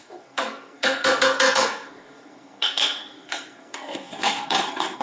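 Metal measuring spoon clinking and tapping against the jar and blender jar while spooning powdered peanut butter, with a quick run of taps about half a second in. Near the end come more knocks and clicks as the jar's lid goes back on.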